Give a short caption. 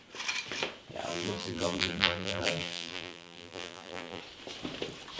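A bunch of keys jangling and rattling, as at a door being let into, with many scattered clicks and knocks of handling and movement.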